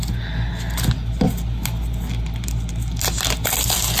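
Wrapping being torn and crinkled open on a new deck of oracle cards: a few sharp isolated crackles at first, then a busier run of crackling about three seconds in.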